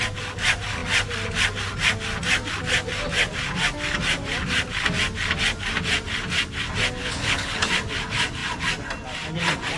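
Handsaw cutting through hard timber in steady back-and-forth strokes, about three or four a second.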